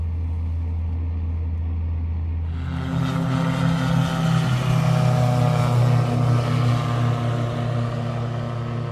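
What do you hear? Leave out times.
Two-stroke paramotor engine running at a low steady speed.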